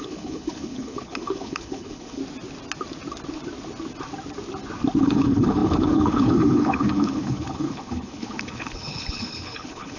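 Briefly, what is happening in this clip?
Scuba exhalation bubbles heard underwater.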